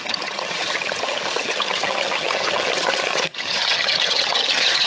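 Beer-battered fish pieces sizzling in a pot of shallow hot oil, a steady crackling fry. It cuts out for an instant about three and a half seconds in, then comes back louder.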